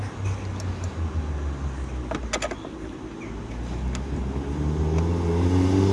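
A motor vehicle's engine running, then rising in pitch and growing louder from about four seconds in as it speeds up. A few light clicks of plastic being handled come around the middle.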